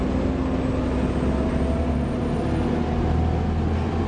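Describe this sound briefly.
Bus drivetrain heard from inside the passenger cabin while the bus is on the move: a steady low engine rumble, with ZF gearbox and cooling-fan ('hoover') whines that slowly rise and fall in pitch.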